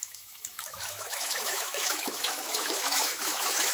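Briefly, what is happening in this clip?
Water running and splashing: a sudden start, a short dip.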